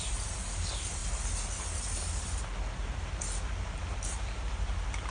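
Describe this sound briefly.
Aerosol can of cooking spray hissing: several short spurts.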